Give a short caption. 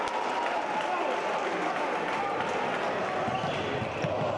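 Live gym sound during a basketball game: a ball dribbled on a hardwood court, sneakers squeaking, and the crowd chattering and calling out in a large echoing hall.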